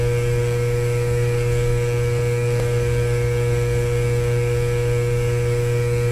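A steady low hum with several faint constant tones above it, unchanging throughout.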